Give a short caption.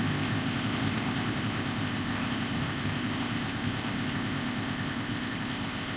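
Domestic cat purring continuously, a faint, steady low purr. Two brief clicks break in along the way.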